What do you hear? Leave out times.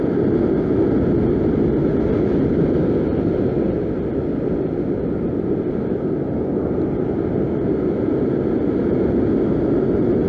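Heavy ocean surf breaking and washing over a rock ledge, mixed with wind buffeting the microphone; the noise rises and eases slowly as the waves come in.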